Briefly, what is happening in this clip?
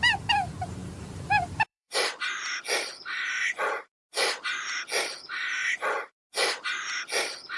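Birds chirping in short sliding notes over a steady outdoor background.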